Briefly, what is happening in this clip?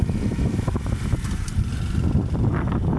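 Heavy low wind rumble on the microphone of a camera travelling alongside a road cyclist, mixed with the running noise of a motor vehicle.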